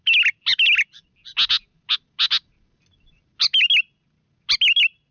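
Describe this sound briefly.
Sooty-headed bulbul (kutilang) singing vigorously: loud, quick phrases of short chattering notes, one after another with brief gaps between them.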